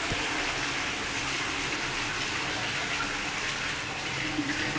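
Toilet flushing: a steady rush of water through the bowl.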